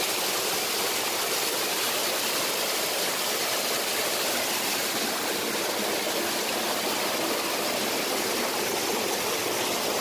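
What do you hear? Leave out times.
Shallow rocky stream running over boulders and rock ledges: a steady rush and splash of flowing water.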